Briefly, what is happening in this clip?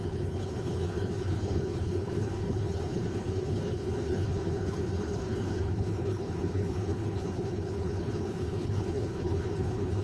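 Cockpit sound of an Airbus A320 full flight simulator: a steady rumble and hiss of simulated jet engines and airflow, with faint whining tones that drift slowly up and down in pitch.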